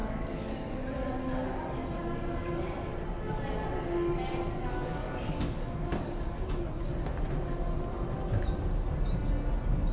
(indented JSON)
{
  "title": "Montreal: Berri-UQAM metro (cello) - Berri-UQAM metro (cello)",
  "date": "2008-10-09 11:09:00",
  "description": "equipment used: M-Audio MicroTrack II\ncello in Berri-UQAM metro tunnel",
  "latitude": "45.51",
  "longitude": "-73.56",
  "altitude": "27",
  "timezone": "America/Montreal"
}